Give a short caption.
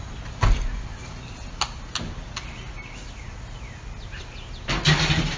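A few sharp metallic knocks and clanks from movers working at a box delivery truck and hand truck.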